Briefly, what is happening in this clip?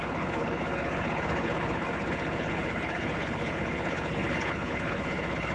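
Mahindra 24 hp mini tractor's diesel engine running steadily as the tractor drives, heard close up from the driver's seat.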